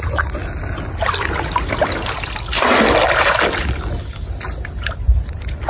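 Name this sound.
water splash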